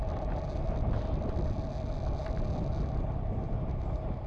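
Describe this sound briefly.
Motorcycle riding along a street, its engine running steadily with a constant hum, under heavy wind rumble on the mounted camera's microphone.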